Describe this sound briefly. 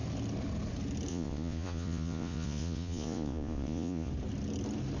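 Several motorcycle engines running close by, a steady low drone that does not let up.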